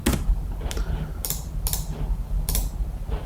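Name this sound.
computer mouse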